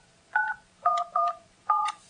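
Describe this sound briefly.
Alcatel-Lucent 8018 desk phone keypad sounding touch-tone (DTMF) beeps as a number is keyed in: eleven short two-note beeps at an uneven pace.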